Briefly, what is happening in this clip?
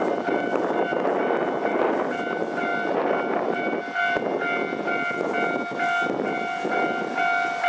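Keisei 3000 series electric train running slowly into the platform.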